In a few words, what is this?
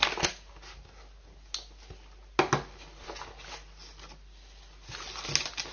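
paper bag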